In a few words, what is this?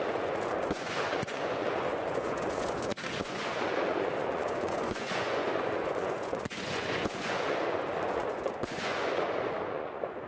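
fireworks cake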